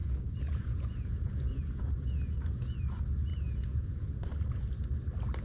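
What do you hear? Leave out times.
Outdoor summer ambience: a steady high insect drone.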